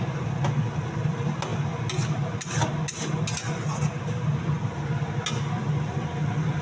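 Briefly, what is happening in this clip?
A metal spatula stirring and scraping in a kadai, with frequent light clinks, as pakoras and greens sizzle and bubble in water just added to the pan. A steady low hum runs underneath.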